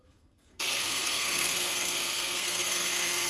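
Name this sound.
angle grinder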